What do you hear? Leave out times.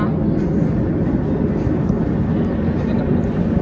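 Open-air ambience: a steady low rumble, with a few short snatches of indistinct voices of people talking in the background.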